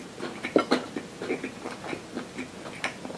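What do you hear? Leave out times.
A person biting into and chewing a fried chicken sandwich on donut buns, close to the microphone: scattered, irregular soft crunches and mouth clicks.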